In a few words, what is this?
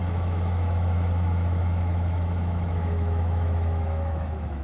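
bulldozer engine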